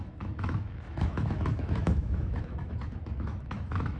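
Fireworks display: a dense, irregular volley of bangs and pops from bursting shells and comets over a continuous low rumble, with one sharp, loud bang about two seconds in.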